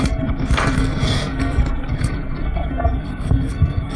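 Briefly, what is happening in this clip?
Plastic wrapping crinkling and rustling in a chef's hands as a lobe of raw foie gras is unwrapped.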